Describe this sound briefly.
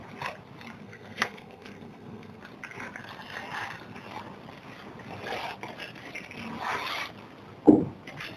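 Fabric tripod carry bag being handled and opened: a run of short scrapes and rustles of the cloth and its zip.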